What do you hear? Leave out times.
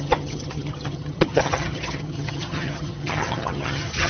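Hands crumbling and squishing lumps of sand-and-cement mix into water in a tub: irregular sloshing and splashing, with gritty crumbling as the lumps break apart.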